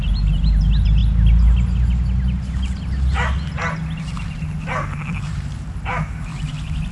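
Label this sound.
dog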